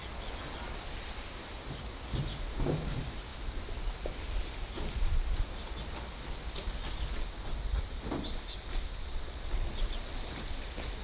橋仔村, Beigan Township - Greet
Small village, Greet